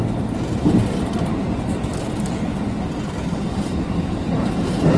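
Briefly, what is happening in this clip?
JR Kobe Line rapid electric train running at speed, heard from inside the front car: a steady low rumble of wheels and running gear, with scattered clicks over the rails.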